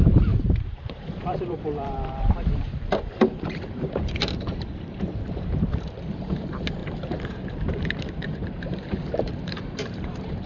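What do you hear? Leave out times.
Wind buffeting the microphone over choppy water lapping against a small boat, with scattered light knocks and clicks.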